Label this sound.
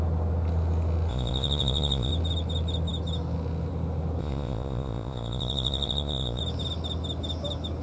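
cat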